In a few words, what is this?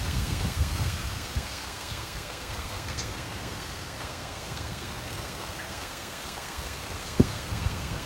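wind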